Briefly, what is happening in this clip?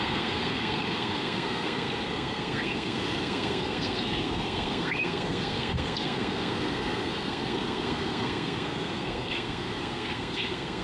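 Steady rushing outdoor noise.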